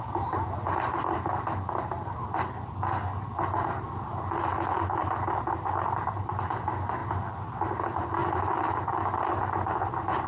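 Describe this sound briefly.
Fireworks crackling and popping, played through a TV speaker and picked up by a phone, so it sounds thin with no deep booms.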